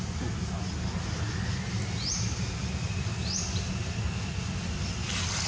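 Outdoor ambience: a steady low rumble with a few short, high, rising bird chirps about a second and a half apart, and a brief rustling burst near the end.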